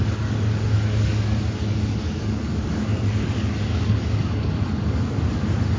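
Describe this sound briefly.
Double-stack intermodal container train rolling past at close range: a loud, steady rumble of steel wheels on the rails.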